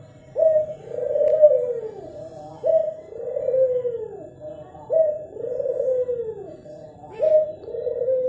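A caged dove cooing: four coos, each a short sharp note followed by a long falling note, repeated about every two and a half seconds.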